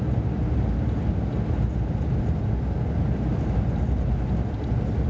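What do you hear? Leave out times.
Mercedes-Benz O-500RSD coach's diesel engine and running gear heard from the upper deck of a Marcopolo Paradiso 1800 DD double-decker under way: a steady low drone mixed with road noise.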